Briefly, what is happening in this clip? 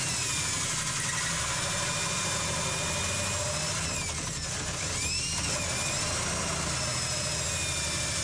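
Power drill with a hole saw cutting a hole through a Series III Land Rover's front wing.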